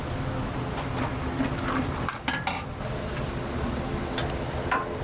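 Commercial street-food kitchen sounds: a steady low hum of gas burners under a wok of simmering sauce, with a few short metal clinks and scrapes of utensils about two seconds in and again about four and a half seconds in.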